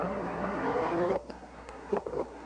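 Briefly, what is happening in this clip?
Camera-microphone sound from old VHS camcorder footage: muffled voices and street noise over a steady electrical hum, with scattered sharp clicks.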